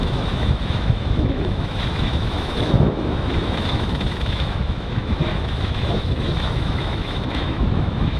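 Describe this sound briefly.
Wind rushing and buffeting over an action camera's microphone on a fast ski descent, mixed with skis hissing and scraping over the snow. A thin, steady high tone sits underneath.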